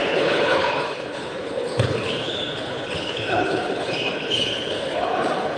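A table tennis ball struck once with a sharp crack about two seconds in, among short high squeaks and a murmur of voices in the hall.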